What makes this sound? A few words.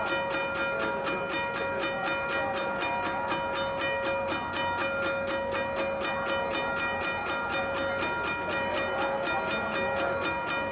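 crossing bell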